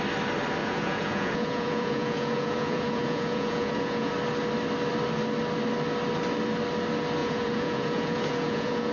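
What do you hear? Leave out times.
A power tool's electric motor running steadily.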